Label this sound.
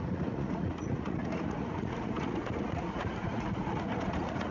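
miniature train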